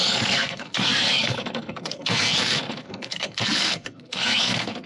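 Cordless drill spinning a small outboard engine over through a socket on its flywheel nut, whining in about four bursts of roughly a second each. The pitch falls within each burst as the engine turns over without catching.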